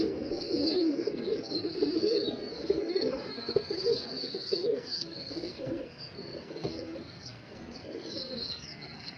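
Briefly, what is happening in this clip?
Pigeons cooing continuously, a low, pulsing murmur of calls, with constant high-pitched chirping over it.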